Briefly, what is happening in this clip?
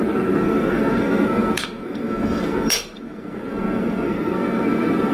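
Hammer blows on a hand-held hot chisel driven into a glowing Damascus steel billet on an anvil, scoring it so it can be folded and re-welded. A few light taps come early.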